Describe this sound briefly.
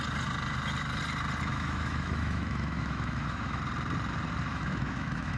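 Motor hoe (walk-behind tiller) engine running steadily under load as its rotating tines churn the soil.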